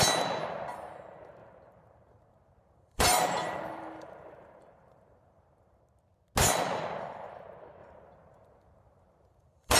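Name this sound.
pistol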